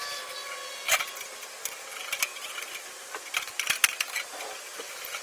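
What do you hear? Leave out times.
Scattered light metallic clicks and clinks of hand tools, pliers and a screwdriver, working on a toaster oven's sheet-metal casing and heating-element panel.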